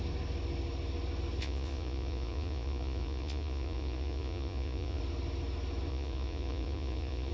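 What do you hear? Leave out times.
JR Hokkaido H100 diesel-electric railcars idling with a steady low engine hum.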